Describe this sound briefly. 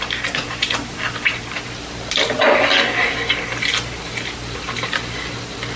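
Close-miked eating and food handling.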